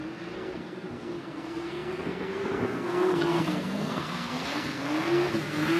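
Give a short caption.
Nissan S-body drift car's engine revving up and down over and over as it drifts past, with tyres squealing.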